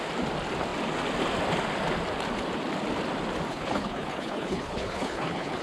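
Fast-flowing, muddy creek water rushing and splashing around the nose of a stand-up paddleboard as it runs down the creek, a steady rush of water.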